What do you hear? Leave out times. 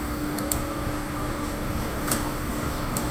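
Several faint computer mouse clicks scattered through, over a steady low hum.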